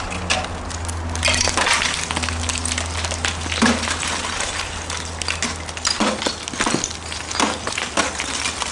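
Ice axes and crampons striking waterfall ice during a climb: irregular, sharp, cracking hits a second or so apart, the loudest about four seconds in.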